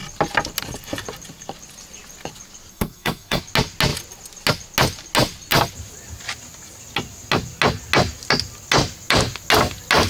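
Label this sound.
hammer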